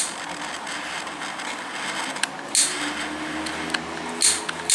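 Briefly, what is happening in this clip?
Handheld butane jet-torch lighter: a string of sharp clicks.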